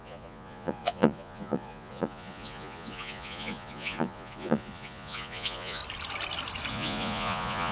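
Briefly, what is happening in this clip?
Cleaver striking a whole mature coconut held in the hand.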